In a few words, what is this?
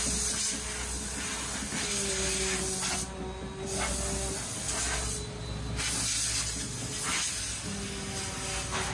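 spray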